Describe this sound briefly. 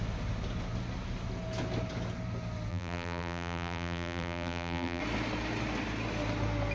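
Heavy earthmoving machine's diesel engine working under load.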